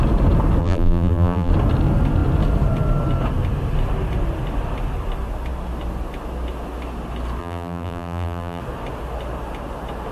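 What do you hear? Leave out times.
Steady low rumble of road and engine noise inside a car cruising at highway speed, around 72 mph. It eases down slowly.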